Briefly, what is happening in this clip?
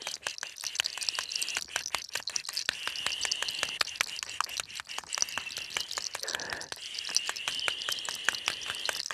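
Cinnamon sticks rubbed and scraped against long hair, making a rapid, dense crackling.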